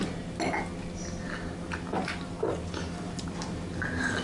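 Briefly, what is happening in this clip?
Close-miked eating and drinking sounds: a scattering of short, sharp clicks, smacks and clinks from mouth and glassware.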